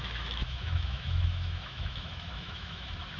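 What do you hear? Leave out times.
Fountain water jets splashing steadily into a pond, a continuous hiss. Irregular low rumbles on the microphone come and go.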